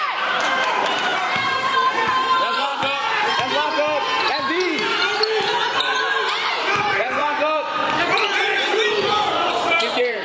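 Basketball game on a hardwood gym floor: a ball dribbling and bouncing, sneakers squeaking as players cut, and players and spectators calling out in a reverberant gym.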